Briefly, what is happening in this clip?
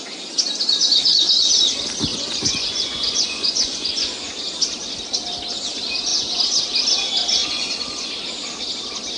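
A chorus of small birds chirping rapidly and continuously, in dense bursts of short high notes.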